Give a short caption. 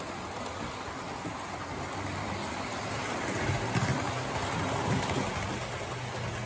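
Hornby OO gauge model trains running on the layout's track.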